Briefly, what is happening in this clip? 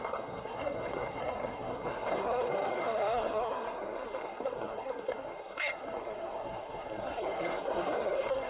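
Sea water lapping and washing against a stone seawall in slow, recurring swells.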